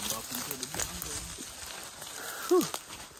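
Leaves and branches brushing and scattered twigs snapping as someone pushes on foot through dense saplings, with a loud exhaled "whew" about two and a half seconds in.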